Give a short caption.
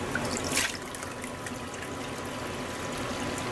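Panasonic NA-FS160P3X 16 kg top-loading washer in its Super Delicado wash phase: water churning and sloshing in the tub over a steady motor hum.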